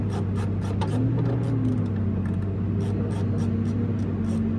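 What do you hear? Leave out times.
The engine of the machine carrying the grapple saw runs steadily, its pitch wavering slightly.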